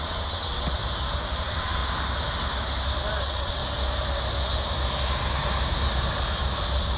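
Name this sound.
crickets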